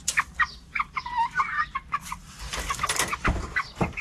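Aseel chickens clucking in their wire cage, with short sharp clicks and taps in between and a longer wavering call about a second in.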